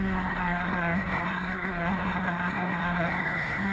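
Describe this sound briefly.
TM K9B 125cc two-stroke shifter kart engine running hard on board at racing speed.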